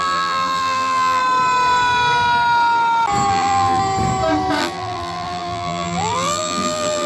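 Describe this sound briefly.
Several emergency-vehicle sirens on passing fire apparatus sounding at once.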